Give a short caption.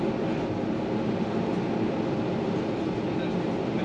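Tram running along its track, heard from inside the front of the car: a steady rolling rumble and motor hum with occasional faint clicks from the wheels on the rails.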